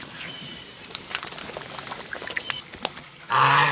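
Domestic goose honking once, a loud harsh call near the end, after a stretch of faint clicks and splashes as it dabbles its bill in the shallow creek water.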